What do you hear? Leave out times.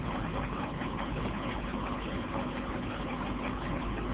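Steady background hiss with a faint, even hum, unchanging throughout.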